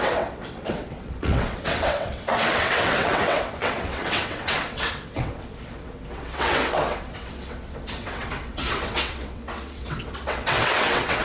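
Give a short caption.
Irregular handling noises: knocks and rustles as plastic Play-Doh tubs are picked up off a table and put into a paper grocery bag.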